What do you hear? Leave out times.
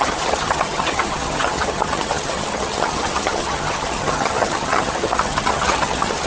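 Steady rain pattering on window glass: an even hiss of rain dotted with many small, irregular drop taps.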